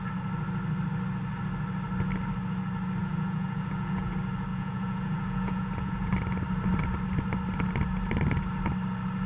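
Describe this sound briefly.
Mercedes-Benz MB trac 1000 tractor's six-cylinder diesel engine running steadily, heard from inside the cab, with scattered clattering knocks.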